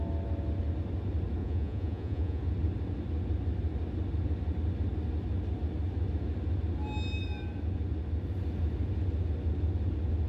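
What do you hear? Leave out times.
Diesel-electric locomotive idling at a standstill.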